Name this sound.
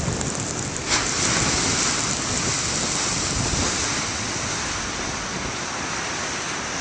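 ocean surf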